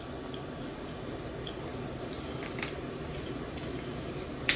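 A plastic water bottle's screw cap being twisted by hand: a few faint clicks, then one sharp plastic click near the end, over a low steady room hum.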